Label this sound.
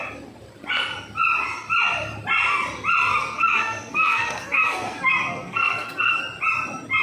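dog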